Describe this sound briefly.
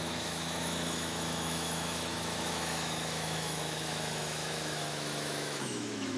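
Pulling tractor's diesel engine held flat out under heavy load through its straight upright exhaust stack.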